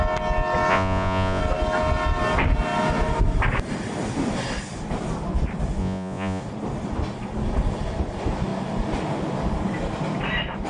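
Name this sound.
train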